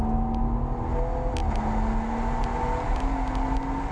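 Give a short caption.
BMW M140i's JB4-tuned turbocharged 3.0-litre straight-six with a BCS valved exhaust, heard from inside the cabin accelerating hard.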